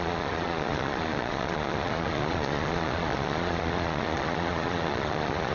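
Steady rain: a dense, even hiss with scattered sharper drop taps.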